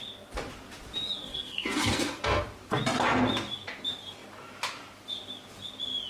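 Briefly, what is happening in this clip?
Kitchenware being handled.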